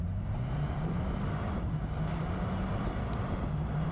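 2020 Acura RDX A-Spec's K20C4 2.0-litre turbocharged four-cylinder pulling at speed. Its note rises over the first second or so and then holds, under heavy wind and tyre noise on an exterior-mounted camera.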